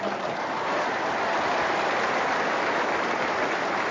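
A large audience applauding: dense clapping that builds over the first half second, then holds steady.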